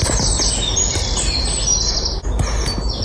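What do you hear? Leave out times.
Small birds chirping and trilling over a steady low outdoor rumble, with a few short knocks of a football being worked with the foot.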